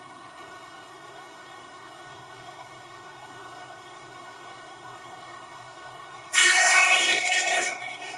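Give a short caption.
VEVOR 13-inch benchtop thickness planer running unloaded with a steady hum.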